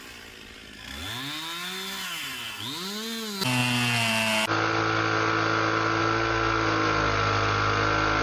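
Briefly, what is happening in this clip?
Two-stroke Stihl chainsaw revving up and down again and again.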